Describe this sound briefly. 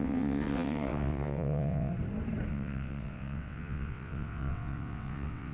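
Cars running on a race circuit during a trackday.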